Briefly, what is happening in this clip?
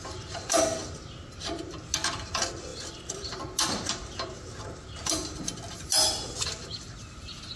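Socket ratchet clicking in short, uneven runs as 9/16-inch bolts are backed out of a tiller's steel engine guard, with sharp metal clinks of the tool against the bolts.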